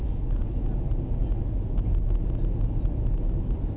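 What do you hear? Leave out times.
Steady low rumble of a moving car, engine and tyre noise heard from inside the cabin.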